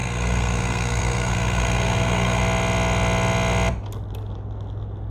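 Capsule coffee machine's pump buzzing steadily as it brews coffee into a glass. The buzz cuts off suddenly about four seconds in as the brew ends, leaving a faint low hum.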